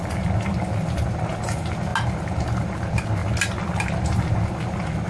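A plastic spoon scraping and tapping on a ceramic plate as raw shrimp are pushed off it into a pot of simmering coconut milk, with several sharp clicks and a steady low hum underneath.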